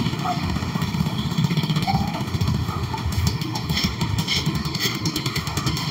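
A small motor vehicle's engine running, a steady low rumble, with some light clicking in the middle.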